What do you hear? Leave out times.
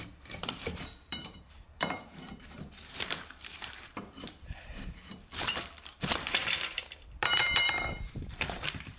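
Old brickwork and hard 3-to-1 sand-and-cement mortar being broken out with a steel bar and by hand: irregular knocks, scrapes and clinks as bricks and rubble are levered loose and dropped.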